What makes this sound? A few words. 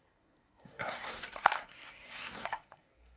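plastic bag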